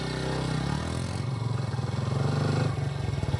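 Motorcycle engine running as the bike rides up and slows, its note dropping, then idling steadily.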